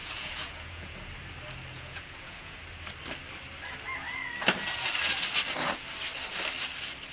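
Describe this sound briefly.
Plastic mailer bag crinkling and crackling, with tape being picked at and torn, as a parcel is opened by hand.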